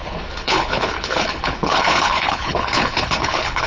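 Gift-wrapping paper being torn and crumpled as a present is unwrapped: an irregular crackling rustle that starts about half a second in and continues.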